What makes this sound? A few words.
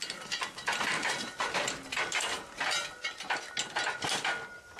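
cart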